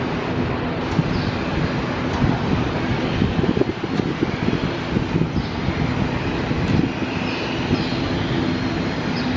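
Steady jet engine noise from a Ryanair Boeing 737-800 taxiing at low power: a continuous rumble with a held low hum. A few short high chirps come through on top.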